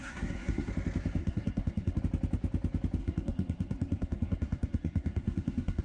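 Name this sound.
motorcycle exhaust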